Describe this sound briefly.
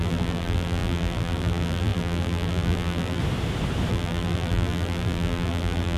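Waterfall pouring over a rock ledge into the pool below: a steady, unbroken rush of falling water with no change in level.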